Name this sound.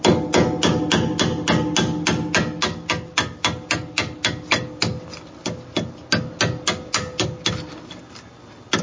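hammer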